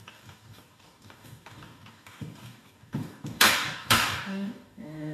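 A dehumidifier's fan motor assembly being worked open by hand. There are light clicks and taps of metal and plastic parts, then two short harsh scraping or tearing noises about half a second apart, and a brief hum of a man's voice near the end.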